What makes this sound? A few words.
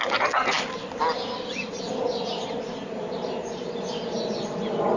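goat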